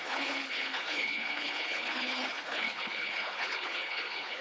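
Rally car engine at full throttle, pulling hard through the gears with brief breaks at the upshifts. About three seconds in it backs off, the note falling away as the car slows for the chicane.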